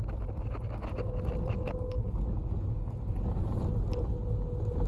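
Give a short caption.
Route bus running on the road, heard from inside the cabin.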